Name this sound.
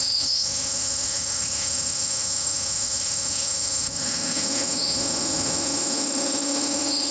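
insects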